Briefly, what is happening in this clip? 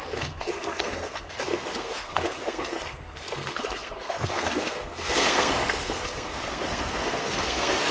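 Rushing, splashing water with wind noise.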